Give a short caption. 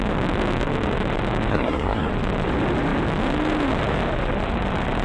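Cobra Gold Edition brushless motors and propellers of an FPV quadcopter heard on board: a loud, rough buzz whose pitch keeps rising and falling with the throttle.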